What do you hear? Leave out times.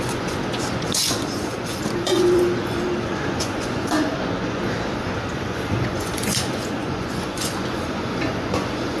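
Raw chicken being cut on a boti, a curved blade fixed upright on a base, heard as a handful of sharp clicks and knocks over a steady faint hiss.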